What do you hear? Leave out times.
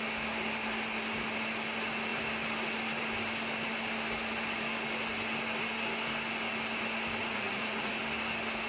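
Ninja countertop blender running steadily, puréeing a cooked tomato and cashew sauce until smooth. It makes a loud, even whine over a steady low hum.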